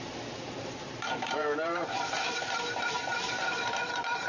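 Marinara sauce sizzling in a hot skillet of pan drippings over a gas flame, stirred and scraped around the pan with a utensil. A run of quick scrapes and knocks starts about two seconds in.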